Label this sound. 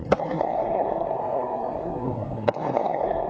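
rifle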